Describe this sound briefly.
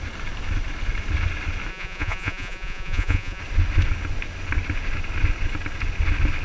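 Mountain bike descending a rough dirt singletrack, heard through a helmet-mounted camera: continuous wind buffeting on the microphone, with frequent knocks and rattles as the bike jolts over the ground.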